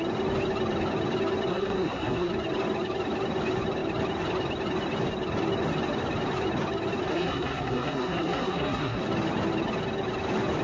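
Experimental film soundtrack played in reverse: a dense, steady drone of grinding noise with a low held tone and a high held tone, unchanging throughout.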